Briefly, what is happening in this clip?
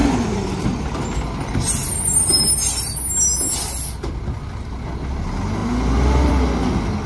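Mack LE garbage truck's diesel engine revving up and falling back again and again as it works the McNeilus Curotto-Can arm to lift carts.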